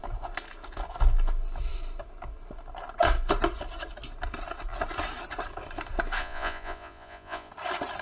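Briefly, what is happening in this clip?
Cardboard blaster box of trading-card packs being opened by hand: clicks, scraping and rustling of the card stock.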